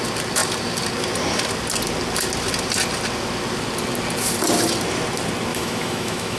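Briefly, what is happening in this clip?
Handling of a split plastic core box lined with aluminum foil as it is opened and the sand core released.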